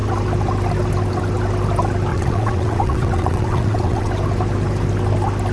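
Aquarium water circulation: a steady low pump hum with water trickling and bubbling over it.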